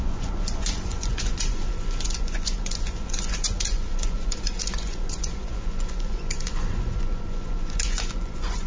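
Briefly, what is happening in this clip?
Scattered small clicks and rubbing as gloved hands handle a smartphone bound with rubber bands, over a steady low hum.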